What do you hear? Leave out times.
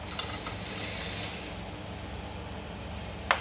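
Powerextra 18V cordless impact wrench on the bell housing bolts of a boat engine: short clicks and clunks of the socket on the bolts.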